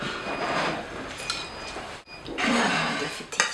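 A drink poured from a plastic flask into a drinking glass in two pours, with light clinks of cutlery and dishes.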